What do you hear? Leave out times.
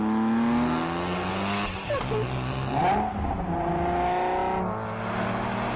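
Sports car engines and exhausts revving hard under acceleration: the engine pitch climbs again and again and drops back at each gear change, with a few sharp cracks and a whoosh as cars pass.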